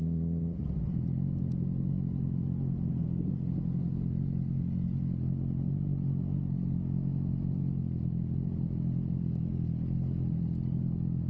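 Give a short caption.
Honda CB500 parallel-twin motorcycle engine running under way.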